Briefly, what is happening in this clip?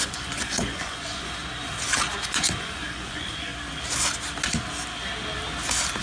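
A stack of paper trading cards being flipped through one at a time, each card moved to the back of the stack with a sharp click.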